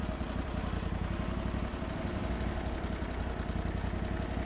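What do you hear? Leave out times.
Briggs & Stratton Vanguard 18 hp V-twin engine on a Lucas Mill swing-blade sawmill, running steadily at idle.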